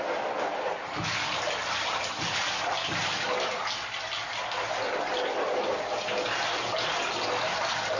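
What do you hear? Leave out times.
Water from a shower running and splashing into a filled bathtub, a steady hiss.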